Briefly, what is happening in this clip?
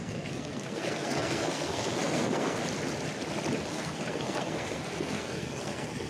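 Small lake waves lapping against the shore in a steady wash.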